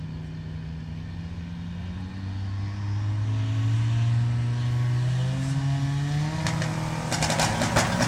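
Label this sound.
race car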